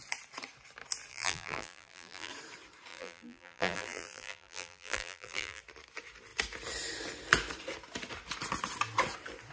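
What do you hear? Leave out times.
Packaging of a Topps Match Attax Euro 2024 booster tin being torn and crinkled open by hand.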